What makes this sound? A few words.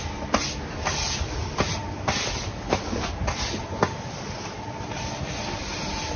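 broom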